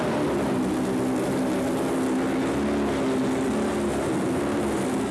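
2020 BMW S1000RR M Sport's inline-four engine running loud and steady at raised revs through an aftermarket slip-on exhaust. It drops back a little after five seconds.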